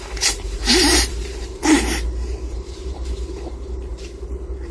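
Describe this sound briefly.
Someone eating creamy carbonara noodles.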